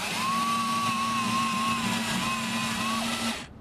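Boat trim tab actuator motor running as the tabs are driven up, a steady whine with a slightly wavering pitch that cuts off about three and a half seconds in, when the actuator rods are retracted.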